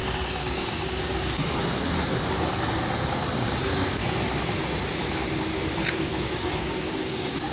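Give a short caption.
Handheld paint sprayer spraying thinned white oil paint: a steady hiss.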